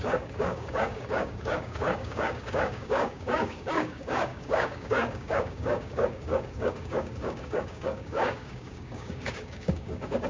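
Cloth wiped briskly back and forth inside a wooden drawer, a rhythmic rubbing of about three strokes a second.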